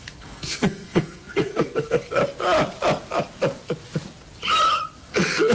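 A man sobbing loudly in comic, exaggerated fashion: a rapid run of short halting cries, each falling in pitch, with a sharp gasping wail about four and a half seconds in.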